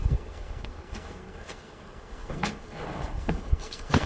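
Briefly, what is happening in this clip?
Honey bees buzzing around an open hive, with scattered clicks and knocks throughout.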